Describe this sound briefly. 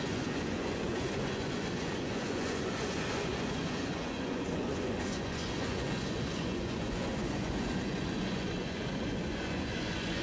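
Norfolk Southern freight train: the diesel locomotive's air horn sounds in several blasts over the engine's rumble as it approaches and passes.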